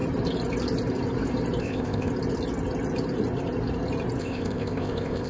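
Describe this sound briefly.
Microwave oven running with a steady hum while it heats marshmallow Peeps.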